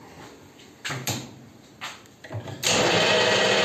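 A few faint clicks, then about three seconds in a benchtop metal lathe (Weisan CJM360) starts abruptly and runs steadily with the power feed driving the carriage.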